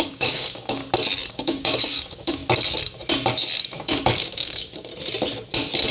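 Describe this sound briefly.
Hand ratchet clicking in repeated short bursts as a bolt is turned down into a hex standoff, with light metal clinks of the tool against the aluminum battery-mount plates.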